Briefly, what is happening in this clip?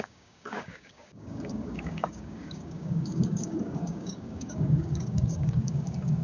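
A few faint clicks of phone handling.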